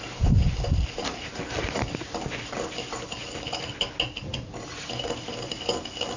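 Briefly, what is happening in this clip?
Wire hand whisk beating butter and sugar in a glass bowl, creaming them: the wires scrape and tick against the glass in quick, irregular strokes.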